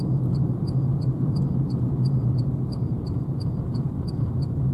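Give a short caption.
Steady low road and tyre rumble inside the cabin of a Renault Zoe electric car on the move. Over it.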